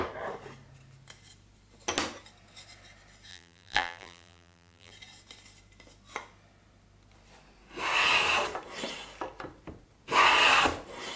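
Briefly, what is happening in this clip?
Hand plane taking shavings off European oak.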